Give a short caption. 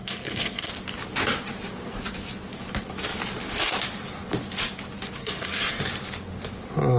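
Yu-Gi-Oh! trading cards and their packaging being handled: scattered light rustles, slides and taps.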